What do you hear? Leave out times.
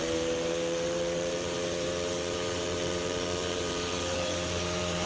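Single-cylinder motorcycle engine running without its silencer.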